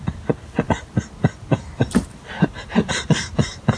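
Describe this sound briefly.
Suppressed laughter: a quick, irregular run of short breathy puffs and clicks.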